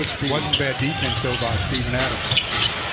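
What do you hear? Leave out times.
Basketball game broadcast playing at low level: a commentator talking, with a basketball bouncing on the court during play.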